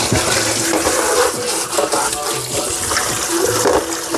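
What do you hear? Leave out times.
Kitchen tap running into a sink while dirty beets are rinsed, with a few sharp knocks from the beets and hands in the sink.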